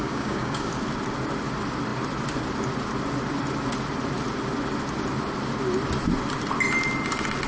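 Steady room tone: a constant hiss with a faint low hum, with a couple of faint clicks and a brief faint high tone near the end.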